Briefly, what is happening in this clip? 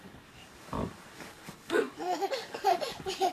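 Baby laughing and babbling in short bursts.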